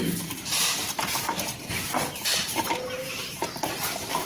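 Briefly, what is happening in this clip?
Irregular clicks, taps and light knocks of a TVS XL moped's metal headlight rim and lens unit being handled and pressed into its headlamp shell.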